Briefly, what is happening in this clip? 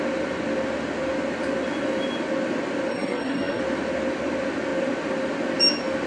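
Steady mechanical hum with one constant mid-pitched tone, like a fan or blower motor running.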